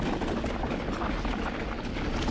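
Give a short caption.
Mountain bike riding over a rough, stony trail: a steady rush of wind and tyre noise with frequent small knocks and rattles from the bike.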